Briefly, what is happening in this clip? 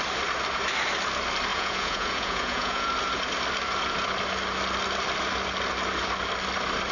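Truck-mounted wood chipper on a MAN truck running steadily, its engine and chipping drum making a loud, even noise as the crane feeds branches.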